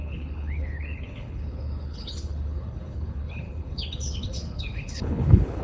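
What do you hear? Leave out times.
Songbirds chirping and singing in the trees, short calls and quick sweeping phrases overlapping throughout, over a low steady hum.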